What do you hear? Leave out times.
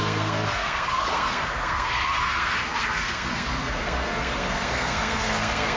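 Car engines revving up and down again and again over the steady screech of spinning tyres during burnouts and donuts.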